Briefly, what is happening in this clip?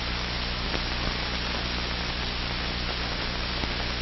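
Steady low electrical hum with hiss and a few faint clicks: the noise floor of an archival film soundtrack, with no other sound.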